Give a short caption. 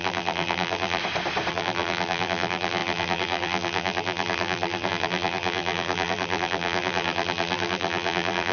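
Steam traction engine working under load as it pulls a plow: a steady, rapid beat of exhaust from its stack with a hiss of steam.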